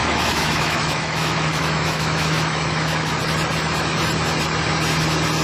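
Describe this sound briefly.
Cessna 172's engine and propeller, heard from the cockpit.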